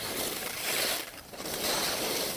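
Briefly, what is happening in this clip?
Skis scraping and carving over packed snow on a downhill run.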